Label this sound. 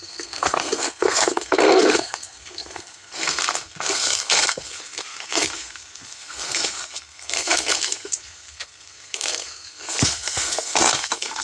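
harvesting chisel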